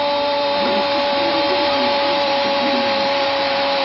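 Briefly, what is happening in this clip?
Commentator's long, drawn-out 'gol' shout: one held note sinking slowly, over a cheering stadium crowd.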